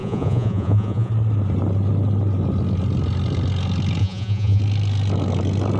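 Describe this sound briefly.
Off-road buggy's engine revving.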